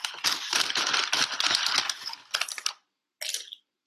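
Loud, dense crackling from potato chips being eaten close to the microphone, for about three seconds, then a shorter crackle near the end.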